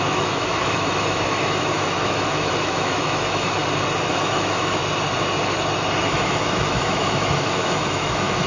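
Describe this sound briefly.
Hot-air rework station blowing steadily while a BIOS chip is desoldered from a laptop motherboard: an even rushing noise with a faint hum in it.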